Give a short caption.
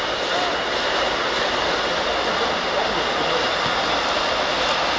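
Youth football players calling out to each other on the pitch over a steady background rumble.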